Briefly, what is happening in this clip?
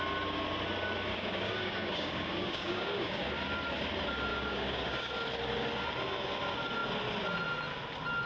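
Taylor GT 210 forklift plowing snow, its engine running with the pitch rising and falling.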